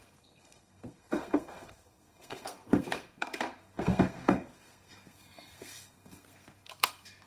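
Cardboard shipping box being handled and opened: irregular bursts of rustling and scraping with a few knocks during the first five seconds, loudest about four seconds in, then a couple of sharp clicks about seven seconds in.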